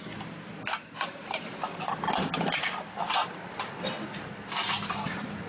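Metal can knocking and clattering on a stone floor as a trapped rat is shaken out of it: a string of sharp clicks and knocks, thickest in the middle, with a short rasping scrape near the end.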